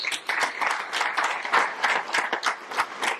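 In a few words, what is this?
applause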